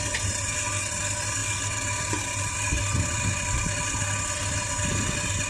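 Commercial freezer's refrigeration unit running: a steady electrical hum from the compressor and condenser fan motor, with a constant high hiss over it.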